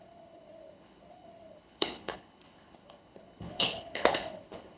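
A few sharp clinks and knocks of metal cookware being handled: one about two seconds in, then a louder cluster of knocks just before the end.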